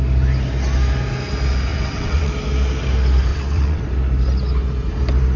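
Hydraulic pump of a scale-model CAT long-boom RC excavator running steadily with a low hum, shifting slightly in pitch as the boom lifts and swings.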